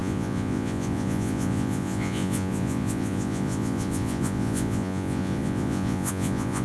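Guinea pig nibbling shredded romaine lettuce: faint, quick, irregular crunching clicks, with one sharper click near the end.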